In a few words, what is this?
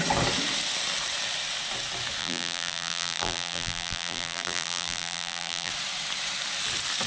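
frying sausage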